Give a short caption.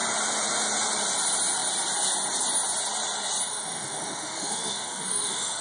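Super stock pulling tractor's turbocharged diesel engine running at full power, loud and steady, as it drags the weight sled with its rear tires spinning.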